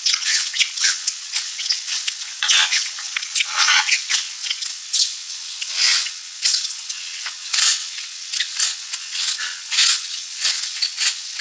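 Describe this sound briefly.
Close-miked eating sounds: a metal spoon clicking and scraping on a bamboo tray.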